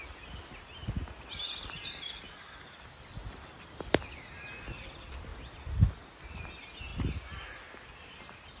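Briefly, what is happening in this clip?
Small songbirds chirping and trilling in short scattered phrases.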